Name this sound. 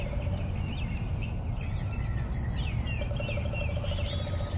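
frog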